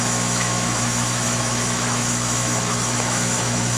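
AquaClear 201 aquarium powerhead running with a steady electric hum, water rushing through a LifeGuard FB-300 fluidized bed reactor as its Purigen media fluidizes.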